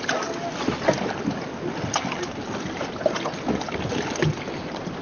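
Sea water lapping and splashing, with wind on the microphone and scattered small knocks.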